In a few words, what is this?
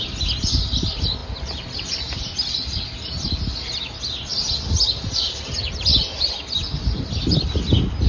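livestock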